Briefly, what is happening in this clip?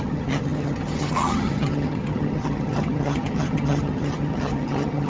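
Mechanical pencil lead scratching on paper in many short strokes, sketching the edges of a box and an ellipse inside it.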